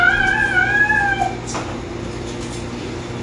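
A household pet's single long, high cry, wavering slightly in pitch and lasting about a second and a half near the start, over a steady low hum.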